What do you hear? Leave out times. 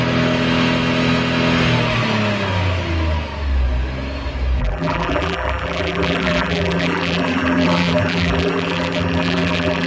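Tata Tigor's three-cylinder engine revved hard and held at high revs.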